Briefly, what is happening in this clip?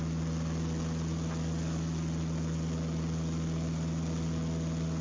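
Cessna 152's Lycoming four-cylinder engine and propeller running steadily at cruise power, heard from inside the cabin.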